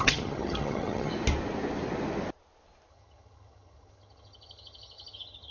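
A steady hiss of noise with two sharp clicks about a second apart cuts off abruptly about two and a half seconds in. Then comes low room tone with a small bird faintly trilling and chirping in the background.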